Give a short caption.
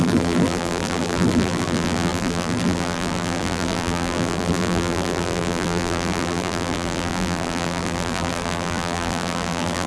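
Steady heavy rain pattering down.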